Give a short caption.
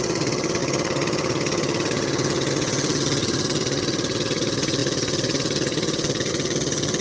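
Outrigger fishing boat's engine running steadily: a loud, even drone that holds unchanged throughout.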